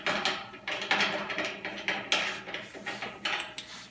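A string of short scraping strokes, about three a second: plastic knobs being twisted off the threaded bolts on the honey extractor's frame.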